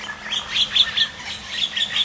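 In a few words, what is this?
animal calls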